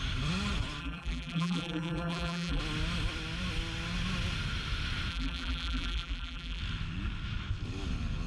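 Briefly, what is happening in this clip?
1989 Suzuki RM125's two-stroke single-cylinder engine being ridden hard, heard close from the bike. Its pitch climbs and drops again and again through throttle and gear changes.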